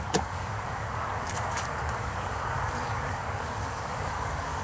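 Honey bees from a package buzzing steadily as a hum. A single sharp knock sounds about a third of a second in.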